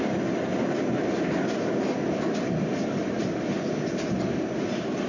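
Westinghouse-Amrail R68 subway car in motion, heard from inside the car: a steady rumble with sharp wheel clicks every now and then as it runs over the rail.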